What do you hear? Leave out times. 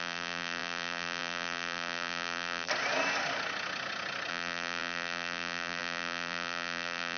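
Electric winch on the front bumper of a 4x4, under a steady background of the vehicle's engine idling.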